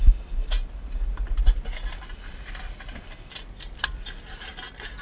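Goats eating feed from a stainless steel bowl: crunching and small clicks and rattles of feed and teeth against the metal, with a few low thumps in the first two seconds.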